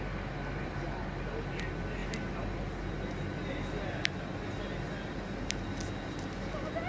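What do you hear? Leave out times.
Steady drone and whine of a stationary GWR Class 800 train standing at the platform, with scattered sharp clicks from walking on the platform.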